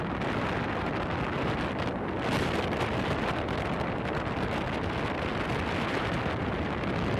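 Wind rushing over the microphone, mixed with the road noise of a car driving at speed. It gets a little louder and hissier about two seconds in.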